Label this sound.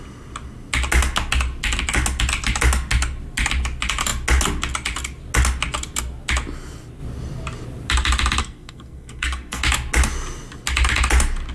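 computer keyboard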